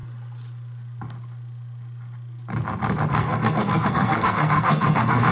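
A freshly sharpened and set Spear and Jackson dovetail saw cutting into soft pine in quick, even rasping strokes, starting about two and a half seconds in. Before that there is only a low steady hum.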